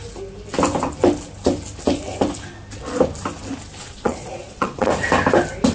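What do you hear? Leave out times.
Wooden spoon mashing boiled potatoes and green peas in a stainless steel pot.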